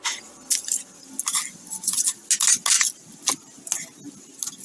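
Metal tongs and a cleaver working grilled spare ribs on a plastic cutting board: a string of irregular sharp clicks and scrapes as the meat is gripped and cut, the loudest around the middle.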